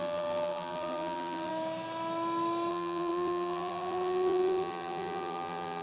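Chinese VFD-driven CNC router spindle spinning up on a slow ramp with no tool or load: a steady whine that rises slowly in pitch and levels off about four and a half seconds in, at full speed.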